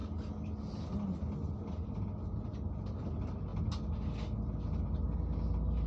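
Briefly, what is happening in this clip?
LiAZ-5292 city bus heard from inside the passenger cabin while driving: a steady low engine and road drone with light clicks and rattles.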